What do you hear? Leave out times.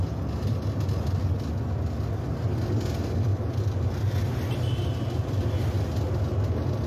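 A bus's engine and road noise heard from inside the cabin while it drives along at a steady speed: a steady low rumble.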